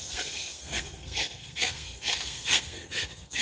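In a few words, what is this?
dog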